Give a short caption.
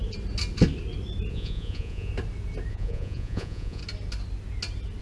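Scattered light clicks and knocks of hand work on a timber porch frame.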